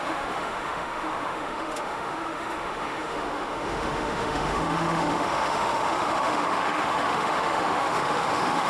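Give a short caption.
Heavy lorry driving, its engine and road noise heard from inside the cab.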